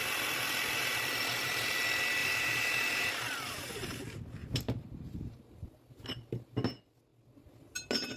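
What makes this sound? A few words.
demolition hammer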